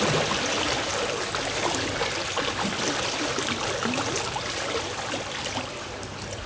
Soundscapes > Nature
Ambisonics Field Recording converted to B-Format. Information about Microphone and Recording Location in the title.